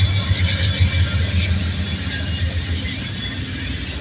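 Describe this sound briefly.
Amtrak GE P42DC Genesis diesel-electric locomotives passing with their engines running under load: a steady deep rumble. The train's wheels roll over the rails as the baggage car follows.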